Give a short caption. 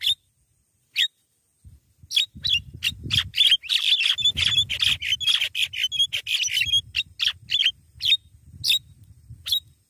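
Javan myna calling: sharp, clipped chattering notes in irregular bursts.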